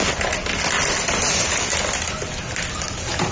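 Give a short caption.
Scissors cutting through a parcel's plastic and bubble-wrap packaging, with faint crinkling of the wrap and a few scattered sharp clicks.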